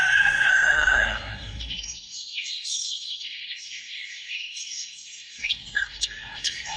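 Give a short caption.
Birdsong from several birds.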